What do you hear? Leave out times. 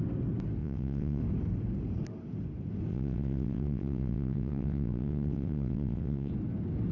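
Steady roar of engine and airflow noise heard inside the cabin of a Boeing 737 on approach with its flaps extended. The noise briefly dips.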